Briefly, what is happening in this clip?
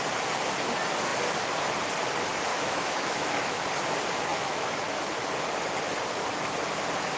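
Heavy rain falling steadily.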